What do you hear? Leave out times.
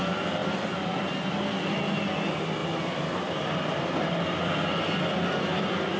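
Steady low hum of boat-racing outboard engines running in the distance.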